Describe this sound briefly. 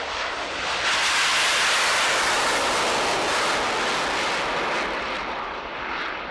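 Jet noise from a Sukhoi Su-27P's twin AL-31F turbofans during a flying display.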